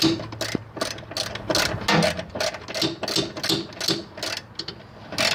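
Ratchet wrench clicking in uneven runs, about two to three clicks a second, as an air box bolt is loosened.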